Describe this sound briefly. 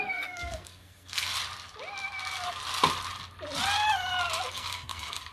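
House cats meowing over and over, four or five drawn-out calls that each fall in pitch: they are begging for food after hearing a can's pull tab.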